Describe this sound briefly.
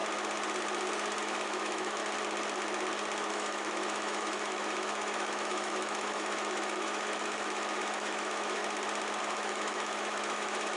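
Home-movie film projector running steadily, its mechanism whirring and clicking at an unchanging pace.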